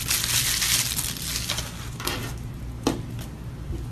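Plastic bubble wrap crinkling and rustling as it is pulled off a resin statue, fading after about a second and a half, followed by two light clicks.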